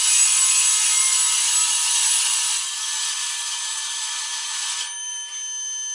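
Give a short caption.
A metal-cutting bandsaw cutting through steel pipe, a steady noise that eases as the blade finishes the cut.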